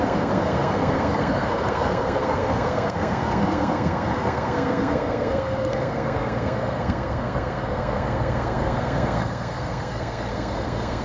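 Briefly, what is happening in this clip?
Class 156 Super Sprinter diesel multiple unit running in at low speed, the steady drone of its underfloor Cummins diesel engines over the rumble of its wheels, with some clatter over rail joints and points.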